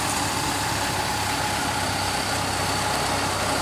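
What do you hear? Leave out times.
Engine of a tracked crawler carrier loaded with rice sacks, running steadily as it creeps closer, with a thin high whine over the engine drone and the sound slowly growing louder.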